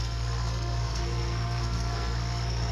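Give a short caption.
MTZ-892 tractor's four-cylinder diesel running steadily under load while pulling a field cultivator through the soil, held at about 1600–1700 rpm and taking the pull relatively easily.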